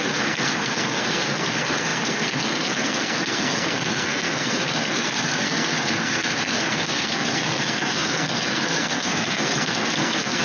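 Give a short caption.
Heavy pouring rain falling steadily: a constant hiss with a dense patter of drops.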